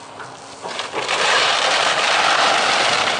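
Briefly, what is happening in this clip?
Hydraulic excavator demolishing a wood-framed building's shingle roof: wood and roofing crunch, crack and break in three long loud surges.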